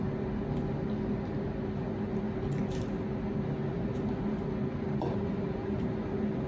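Soft chewing and mouth sounds from a bite of chicken salad, with a few small clicks, the most marked one about five seconds in, over a steady low hum.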